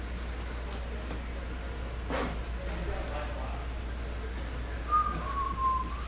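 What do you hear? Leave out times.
Trading cards being handled and laid on a table.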